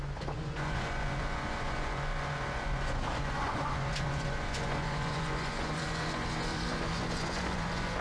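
Porsche 944 Spec race car's four-cylinder engine pulling at high revs under racing load. Its note fills out and grows a little louder about half a second in, then holds steady, with a few brief clicks around the middle.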